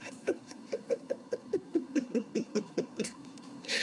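A woman's stifled laughter: a rapid run of short falling 'ha' pulses, about five a second, that stops a little before the end.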